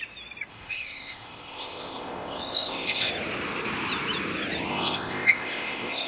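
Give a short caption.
Ocean surf from a new age nature-sounds cassette, rising and falling in slow swells, with small birds chirping over it.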